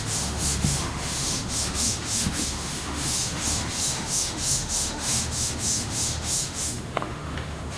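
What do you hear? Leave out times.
Yellow chalkboard duster being rubbed back and forth over a chalkboard to wipe off chalk writing.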